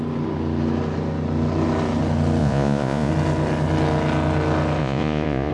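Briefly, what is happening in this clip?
Cigarette offshore powerboat's engines running hard at speed, a steady deep drone.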